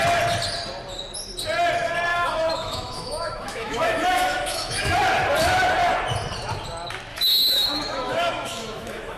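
Basketball game play on a hardwood gym court: the ball bouncing and sneakers squeaking in a large echoing hall. Nearly seven and a half seconds in, one short, loud referee's whistle blast stops play.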